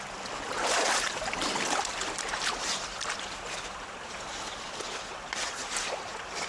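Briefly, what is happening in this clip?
Shallow river water splashing and sloshing as a large freshwater mussel is lifted out and handled.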